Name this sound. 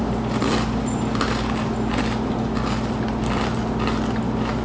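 chewing chips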